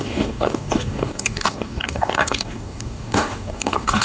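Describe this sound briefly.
Close-miked eating sounds: sharp snaps and crunches as teeth bite through pieces of solid chocolate bar, with chewing between bites.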